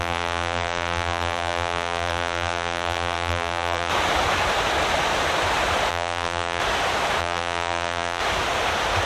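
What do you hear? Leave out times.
Mountain stream rushing steadily over rocks.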